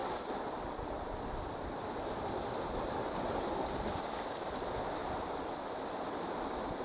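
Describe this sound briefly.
Sea surf washing against a rocky shore, with wind buffeting the microphone in a steady, rough rush.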